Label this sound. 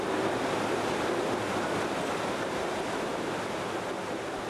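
rushing noise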